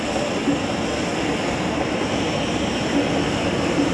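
Steady rushing noise of gas burners in a glassblowing hot shop, such as a glory hole or hand torch.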